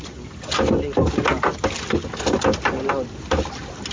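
A fishing net being hauled in by hand over the side of a small boat: a quick, irregular run of knocks.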